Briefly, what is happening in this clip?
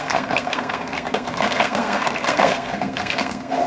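Packaging rustling and crinkling as it is handled and opened by hand, in irregular crackles, over a faint steady hum.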